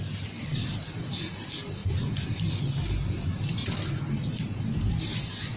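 Rolled newspaper tubes being bent and folded over by hand: faint, irregular paper crinkling and rustling, with a few soft low bumps.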